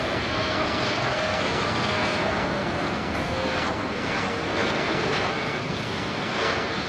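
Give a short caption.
Boeing 777-300ER's GE90-115B turbofan engines running on final approach, a dense jet noise with a whine that slides slowly down in pitch as the aircraft passes.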